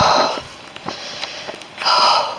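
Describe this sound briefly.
A man breathing hard while hiking, weary from the walk in the heat.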